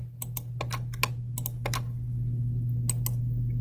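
Quick clicking at a computer: about ten sharp clicks in the first two seconds and two more close together past the three-second mark, over a steady low hum.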